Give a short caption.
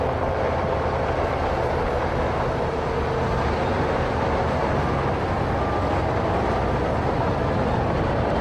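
Heavy crawler bulldozer working: the diesel engine runs steadily under the clatter of its steel tracks, with wavering squeal-like tones above.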